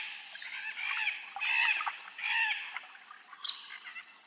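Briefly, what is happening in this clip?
Parrots squawking.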